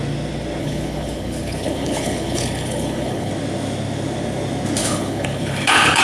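Home-brewed beer pouring and sloshing from a tipped plastic five-gallon bucket, then two sharp knocks near the end as the bucket is set down on the ground beside another.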